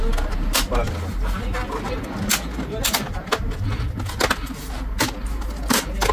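Plastic retaining clips of an HP all-in-one PC's bottom bezel snapping loose as it is pried off with a plastic opening tool: a series of sharp clicks, about eight, spread unevenly.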